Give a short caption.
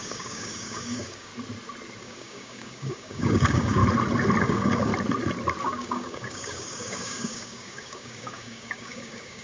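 A scuba diver breathing through a regulator underwater: a short hissing inhale.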